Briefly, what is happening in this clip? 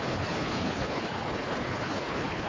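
Loud, steady rush of whitewater rapids on a mountain river, heard from close to the water in an open canoe running through them.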